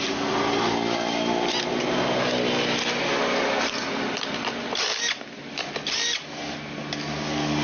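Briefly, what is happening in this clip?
Cordless drill-driver whirring in runs as it backs screws out of a chainsaw's housing, its pitch rising and falling. A few sharp clicks and knocks of parts being handled follow.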